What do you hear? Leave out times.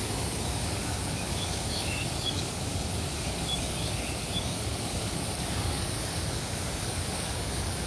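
Park fountain's water jets splashing into the basin: a steady, even rushing noise that stays at one level throughout.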